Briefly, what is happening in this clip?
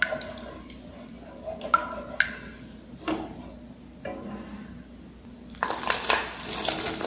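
Silicone spatula stirring cream in a metal saucepan, with scattered light taps and scrapes against the pan that ring briefly.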